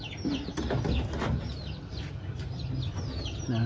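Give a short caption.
Chicks (kampung chickens) peeping steadily: many short, high calls, each falling in pitch.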